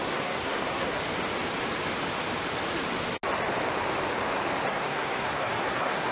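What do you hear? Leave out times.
Shallow mountain river rushing over boulders in whitewater rapids: a steady, even rush of water.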